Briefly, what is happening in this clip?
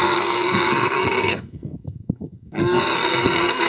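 Dromedary camel bellowing during mating, in long, drawn-out calls.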